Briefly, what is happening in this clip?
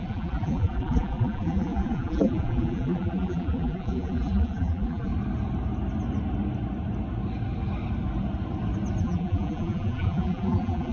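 Steady low rumble of background noise.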